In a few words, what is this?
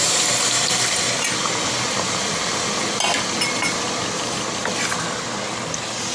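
pouring water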